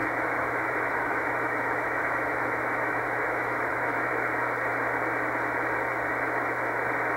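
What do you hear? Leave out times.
Shortwave receiver hiss from an Icom IC-R8500 tuned to 5058.5 kHz: steady, even static through the receiver's narrow audio passband over a low hum, with no Morse signal keying through.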